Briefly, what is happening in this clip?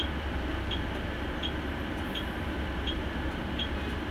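Steady engine drone and road noise inside a coach bus cabin while driving.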